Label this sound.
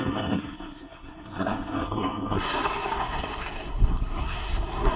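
RC truck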